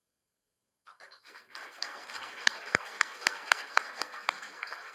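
Audience applause starting about a second in. In the middle, a string of sharp, louder claps, about four a second, stands out above it.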